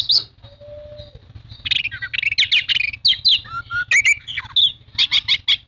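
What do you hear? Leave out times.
Orange-headed thrush (anis merah) singing loudly in repeated bursts of varied whistles, rapid trills and clicking notes, with short pauses between phrases. A steady low background hum runs underneath.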